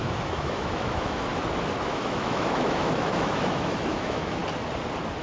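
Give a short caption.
Sea surf washing against the shore.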